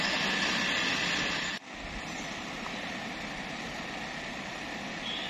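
Steady airport jet noise heard from inside the terminal: a hum with a thin high whine while the Embraer E190 taxis in, cutting off abruptly about one and a half seconds in to a quieter steady hum.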